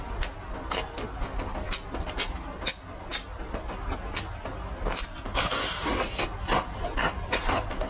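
Close-miked chewing of crispy fried chicken: irregular crunches and wet mouth clicks, turning into a denser crackling crunch about five and a half seconds in as a new bite is taken through the fried crust. A steady low hum runs underneath.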